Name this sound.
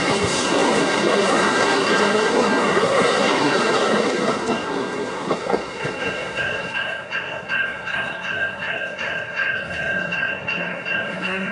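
train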